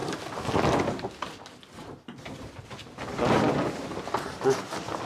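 Blue plastic tarp rustling as it is lifted, shaken out and folded by hand, in irregular surges with the loudest burst about three seconds in.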